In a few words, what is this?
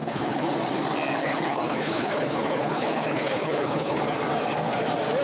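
vehicle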